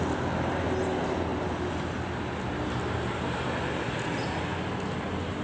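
A vehicle engine running steadily, a constant low rumble and hum.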